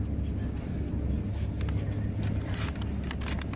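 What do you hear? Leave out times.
Steady rumble and rolling noise of a Thalys TGV high-speed train heard inside the passenger cabin while running at speed, with scattered light clicks.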